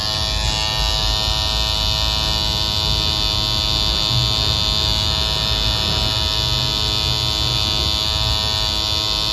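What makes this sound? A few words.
tattoo machine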